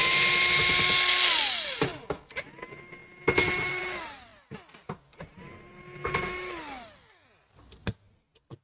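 Small cordless electric screwdriver backing out the screws of a laptop's bottom cover. It runs in three spurts, the first the loudest; each holds a steady whine, then winds down as the trigger is let go. Short clicks and taps come between the runs and near the end.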